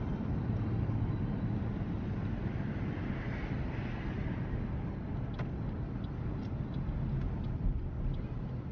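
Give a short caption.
Car engine and tyre noise heard from inside the cabin while driving.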